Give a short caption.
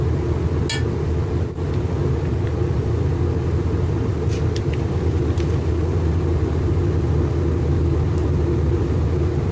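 Steady low background rumble with no clear pitch.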